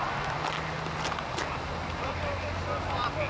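Amtrak Pacific Surfliner train pulling away, a steady low diesel drone from its F59PHI locomotive with a few sharp clicks.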